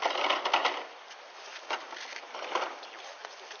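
Rustling and handling noise of paper on a clipboard, picked up close to a body-worn camera's microphone. It is loudest in the first second, then fainter, with a few brief scratches.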